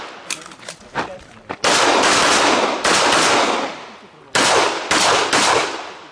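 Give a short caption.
Handgun shots fired rapidly in strings, many of them in fast pairs, with short pauses between strings; each shot is a sharp crack that trails off in echo.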